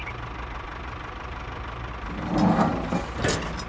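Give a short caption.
Tractor engine running steadily.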